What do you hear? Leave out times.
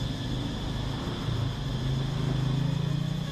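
Street traffic.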